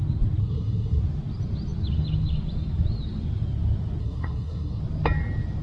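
Outdoor ambience: a low steady rumble, a quick run of small high bird chirps about one and a half to two and a half seconds in, and two light clicks near the end, the second with a brief ring.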